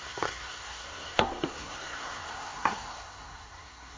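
Freshly poured lemon-lime soda fizzing in a glass, a steady hiss of bursting bubbles that slowly dies down; the soda is very fizzy. A few sharp clicks sound over it, the loudest about one and a half seconds in.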